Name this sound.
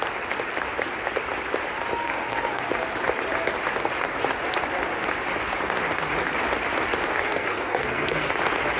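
applause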